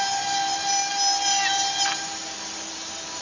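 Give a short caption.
CNC wood router's spindle running steadily as the bit cuts through a wooden sheet, with a constant high hiss from a hand-held air nozzle blowing away the chips.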